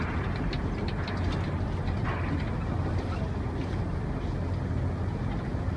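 Steady low engine hum heard from inside a bus on a ferry's vehicle deck. A short burst of hiss comes right at the start and a fainter one about two and a half seconds in.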